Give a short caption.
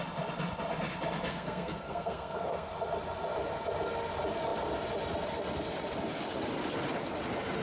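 Ol49 steam locomotive hauling a passenger train, approaching and growing steadily louder.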